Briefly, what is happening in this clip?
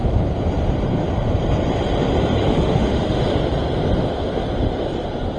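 Sea surf washing against the rock ledge, mixed with wind buffeting the microphone: a steady rushing noise with no distinct breaks.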